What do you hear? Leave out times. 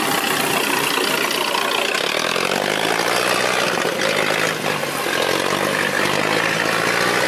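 Engine of an early vintage chain-drive car running at low speed as it pulls up a muddy slope, its pitch rising and falling as the revs vary.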